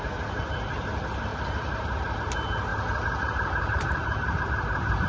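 Steady street noise from emergency vehicles: SAMU ambulances running at a crash scene with an emergency siren sounding among them.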